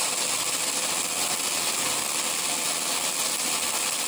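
Electric arc welding on a steel-tube frame: a steady, continuous crackling hiss from the arc.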